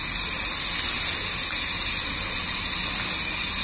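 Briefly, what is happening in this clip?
Portable butane camping stove burner hissing steadily.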